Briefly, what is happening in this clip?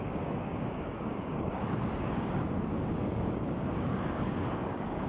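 Steady wind rushing over the microphone of a powered paraglider in flight, with no engine heard: the paramotor's engine has quit and the wing is gliding.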